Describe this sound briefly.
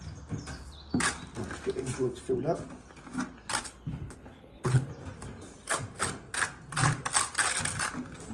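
Steel trowel working mortar and bedding bricks: irregular sharp taps and knocks of the trowel and bricks, with scraping of mortar, throughout.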